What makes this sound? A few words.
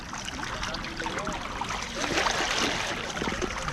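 sea waves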